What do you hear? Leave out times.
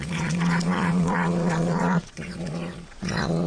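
Cat growling over its food as it bites into a baked purple sweet potato: several long, low, wavering growls with short breaks between them.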